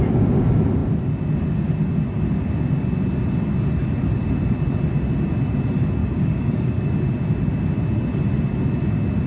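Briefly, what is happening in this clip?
Steady in-flight cabin noise of a Boeing 787-9 airliner, the low roar of jet engines and airflow heard from a window seat over the wing.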